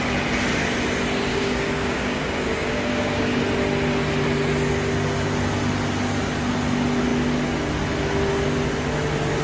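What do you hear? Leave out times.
S3-900 freon refrigeration compressors and their electric motors running together, a steady machinery noise with several humming tones.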